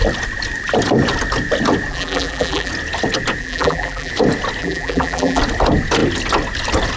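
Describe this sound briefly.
Minn Kota electric trolling motor running with a steady high whine, while water slaps and knocks irregularly against the aluminium hull of the jon boat.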